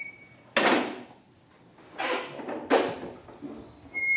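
Wooden doors of a temple shrine cabinet being handled and opened: three sharp wooden knocks, the last two close together, each trailing off briefly in the hall. Faint high chirps sound at the start and near the end.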